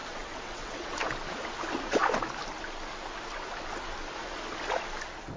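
Shallow stream water running, with a few brief splashes.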